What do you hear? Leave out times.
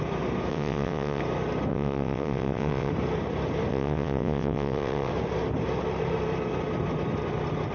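Motorcycle engine running while being ridden, heard from the rider's seat.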